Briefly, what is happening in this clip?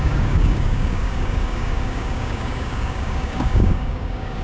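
Mitsubishi Montero SUV creeping along a rutted dirt trail: the engine runs in a steady low drone.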